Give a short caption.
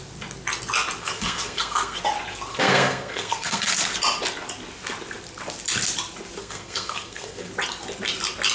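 Close-up eating sounds of fried chicken wings eaten by hand: wet chewing and lip-smacking with many short clicks.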